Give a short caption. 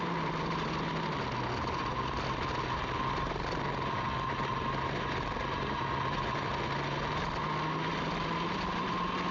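Mini ROK kart's 60cc two-stroke engine at racing speed, heard onboard.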